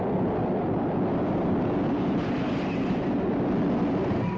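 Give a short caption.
Film soundtrack of a test rocket launching.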